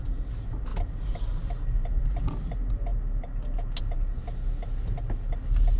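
Car cabin with a steady low engine and road rumble as the car creeps along. From about one and a half seconds in, the turn-signal indicator ticks evenly, about three ticks a second.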